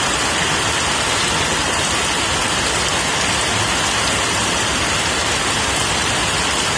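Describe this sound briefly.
Steady rain falling, an even hiss of many drops with no thunder.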